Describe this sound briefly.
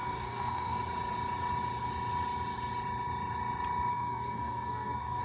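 Iwata airbrush spraying paint: a steady hiss of compressed air.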